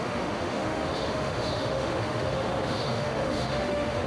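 Steady rush of a river, with the faint steady hum of an approaching Stadler ABe 4/12 narrow-gauge railcar coming in about half a second in. Short high chirps repeat about twice a second over it.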